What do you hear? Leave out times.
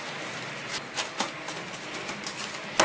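Bursts of scraping and clinking from a steel trowel working adhesive mortar and knocking against the bucket, several separate bouts of rapid scrapes.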